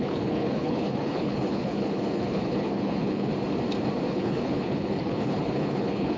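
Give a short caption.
Jet airliner cabin noise at a window seat beside the turbofan engine: a loud, even rush of engine and airflow with a steady low hum, unchanging throughout.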